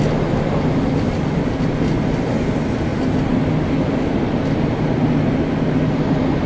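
Tokyo subway train running at a steady pace: a constant rumble with a low, even hum.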